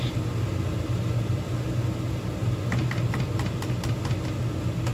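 Wooden spatula stirring crab in coconut-milk gravy in a metal pot, with a run of light clicks about halfway through as it knocks against the pot and crab shells. A steady low hum underlies it.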